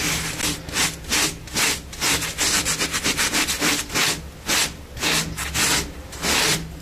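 A foam sponge rubbing back and forth over a rough earth-lime-fibre (calfitice) render in a run of short scrubbing strokes, quicker in the middle, working a watery slurry of the same render into a hairline crack to repair it.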